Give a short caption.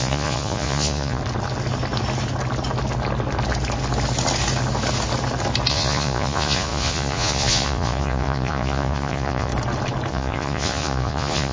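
Tomato broth boiling in a pot on the stove, a steady bubbling.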